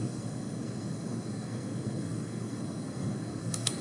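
Room tone: a steady low hum with faint hiss, broken by two quick faint clicks near the end.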